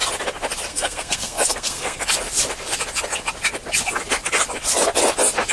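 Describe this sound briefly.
Close-miked eating of spicy noodles and enoki mushrooms: wet slurping and chewing, a dense crackle of mouth clicks with louder slurps now and then.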